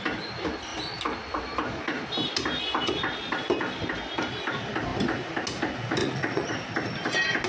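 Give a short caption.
Butcher's cleaver chopping goat meat on a wooden block, a fast, uneven run of knocks.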